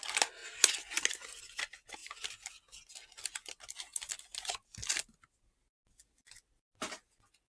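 Clear plastic shrink-wrap being torn and peeled off a trading card box: dense crinkling and crackling for about five seconds, then a few scattered crackles.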